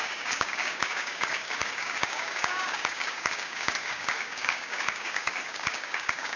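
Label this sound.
applause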